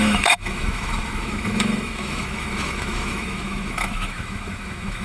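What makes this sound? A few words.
ATV engine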